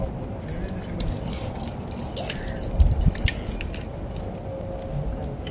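Metal climbing gear, carabiners and quickdraws, clinking and jingling in a few scattered light jingles, with a brief low rumble about two and a half seconds in.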